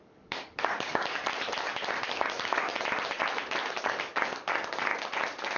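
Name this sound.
audience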